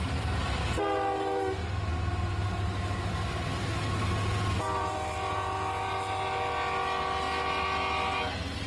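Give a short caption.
Union Pacific diesel locomotives at the head of a double-stack freight train sounding their air horn as they pass close by.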